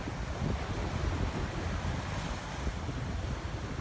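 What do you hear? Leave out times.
Small waves breaking and washing up on a sandy shore in a steady rush, with wind buffeting the microphone.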